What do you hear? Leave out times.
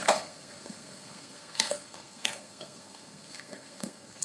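Dog chewing a carrot.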